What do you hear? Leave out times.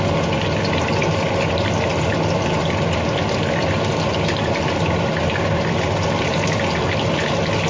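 Chicken fritters frying in hot oil in a pan over high heat: a steady sizzle dotted with small crackles and pops.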